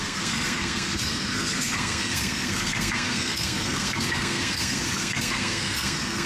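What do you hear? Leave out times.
Automatic five-colour tube screen printing machine running in production: a steady mechanical clatter with quick, regular clicks from its moving stations.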